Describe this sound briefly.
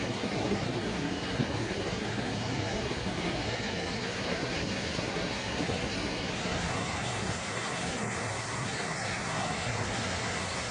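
Fast, muddy floodwater rushing through a street in a steady, loud, churning torrent, pushing cars along.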